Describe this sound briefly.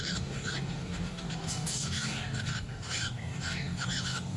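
Pacific parrotlets chirping in many short, high calls.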